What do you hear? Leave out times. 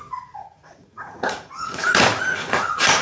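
Two-and-a-half-week-old Labrador retriever puppies whining and squealing in high, wavering cries, one after another, as they crawl in to nurse.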